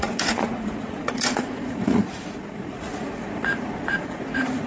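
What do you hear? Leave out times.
Plastic clicks and knocks from a toy ATM piggy bank being handled. There is a scattering of sharp clicks.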